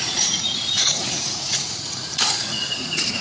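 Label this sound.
outdoor ambience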